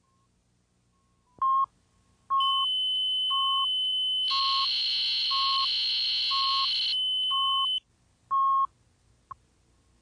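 Countdown leader beeps: short, even beeps about once a second, over a loud steady higher-pitched tone that runs through the middle of the countdown and turns harsh and buzzy for a couple of seconds. The count ends with a single very short blip, the two-pop, about a second and a half before the end.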